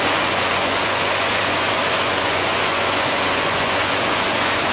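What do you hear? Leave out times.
ECH Will paper sheeter running: a loud, steady machine noise from the paper web moving through the rotary slitter heads.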